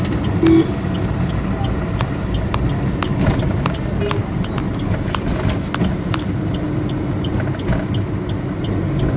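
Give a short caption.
Road noise inside a moving car's cabin.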